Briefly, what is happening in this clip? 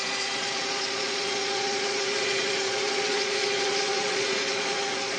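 HY6040 CNC router spindle spinning a 1/8" single-flute end mill at 15,000 RPM as it cuts a black sheet, a steady whine with a few held tones, together with the steady rush of a vacuum drawing the chips away through a shroud on the spindle.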